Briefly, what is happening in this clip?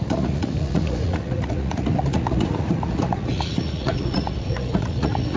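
Two stir sticks stirring thick epoxy enamel paint in two metal gallon cans at once, knocking and scraping against the can walls in an irregular run of clicks and knocks, over a steady low hum.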